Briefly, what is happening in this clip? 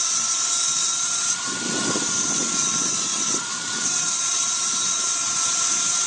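Angle grinder starting up and running with a steady high whine, its abrasive disc grinding into a steel spade drill bit held in a vise. Several stretches of louder, harsher grinding come where the disc bites harder into the metal.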